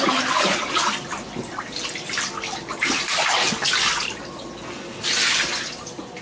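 Water splashing and sloshing in an inflatable paddling pool as a baby macaque swims and paddles through it, with a person's hand splashing in the water at the start; the splashes come irregularly, the loudest about three seconds in.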